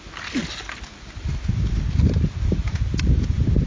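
Dry, brittle shed London plane bark and dead leaves rustling and crackling as pieces are picked up off the ground, with a couple of sharp crackles near the end. Low rumbling handling noise on the phone's microphone runs under it from the middle on.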